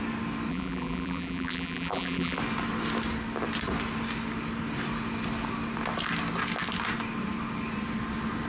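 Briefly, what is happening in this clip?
A cat playing with a teaser toy on a wooden floor: irregular sharp clicks and scratches of claws and paws scrabbling on the floor and at the toy mouse, in clusters with pauses between. A faint steady hum sits underneath.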